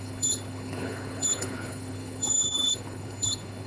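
RusGuard R-10 EHT reader-controller's buzzer beeping in response to a card held to it in programming mode, as the card is registered as the master card. A short beep, another about a second later, a longer beep around two and a half seconds in, then a short beep near the end, over a faint steady hum.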